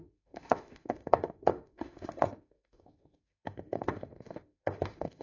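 Bars of soap knocking and clacking against each other as they are handled and set down in a heap: quick clusters of short knocks with a brief pause around the middle.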